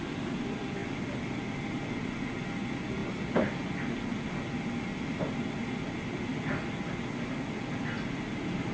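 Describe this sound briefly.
Liebherr R 964B hydraulic excavator running steadily while digging demolition rubble, with occasional clanks of bucket and debris.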